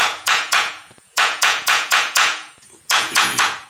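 Hammer blows on a tool held against a German silver (nickel silver) sheet, the metal working over a wooden frame: three quick bursts of sharp strikes, about four a second, each with a short metallic ring.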